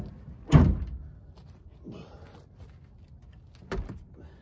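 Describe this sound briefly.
Loading at the back of a GMC Canyon pickup with a camper shell.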